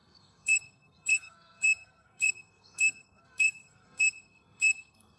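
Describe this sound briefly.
Pen cap blown as a whistle to imitate the call of a grey francolin (teetar).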